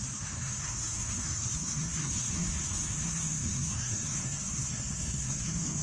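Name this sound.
engine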